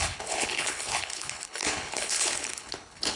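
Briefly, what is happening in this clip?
Hands squishing and kneading a mound of glossy slime packed with foam beads: wet sticky squishing with many small sharp crackles.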